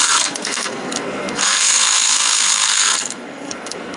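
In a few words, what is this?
electric ratchet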